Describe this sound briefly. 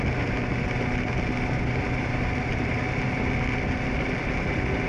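Vehicle engine running while driving, with road noise.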